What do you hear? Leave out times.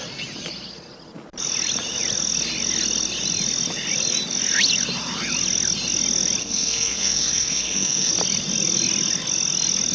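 Wildlife sound recording: birds chirping over a steady high chorus.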